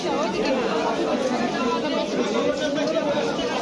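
Crowd chatter at a fish market: many vendors and shoppers talking at once, their voices overlapping at a steady level.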